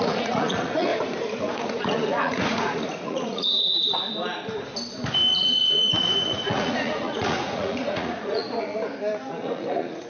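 Basketball game in a gym: the ball bouncing amid players' and spectators' voices, with two referee's whistle blasts, a short one about three and a half seconds in and a longer one of over a second around six seconds, after which play stops.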